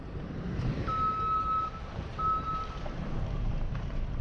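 Reversing alarm on construction equipment beeping twice, a longer high beep then a shorter one, over a steady low vehicle rumble.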